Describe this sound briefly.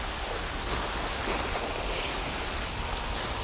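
Small waves washing and breaking against granite jetty boulders, surging now and then, with wind buffeting the microphone as a steady low rumble.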